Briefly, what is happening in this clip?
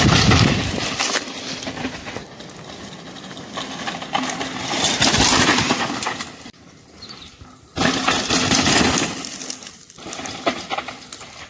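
Mountain bike ridden on a dry dirt trail: tyres rolling and skidding over loose dirt and gravel, the noise rising and fading in several swells as the rider passes, with sharp knocks from the bike.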